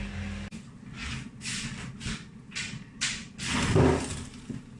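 Uncooked rice rustling and scraping in a stainless steel bowl in short strokes, about two or three a second. About four seconds in, a loud knock with a brief metallic ring as the metal bowl is knocked or set down.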